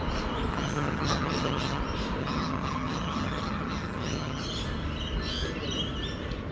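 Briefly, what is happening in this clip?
Many small birds chirping in rapid, overlapping calls over a steady low hum.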